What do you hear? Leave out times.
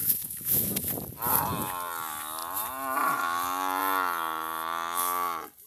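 Domestic water buffalo bellowing.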